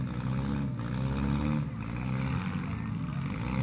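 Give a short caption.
Demolition derby car engines revving loudly, their pitch rising and falling again and again.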